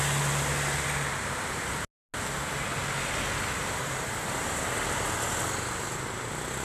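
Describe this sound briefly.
Steady street traffic noise with a vehicle engine running close by, a low hum under the road noise.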